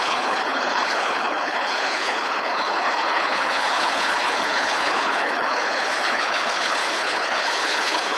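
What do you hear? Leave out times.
Freight train's cars rolling past at close range: steady, loud noise of steel wheels running on the rails.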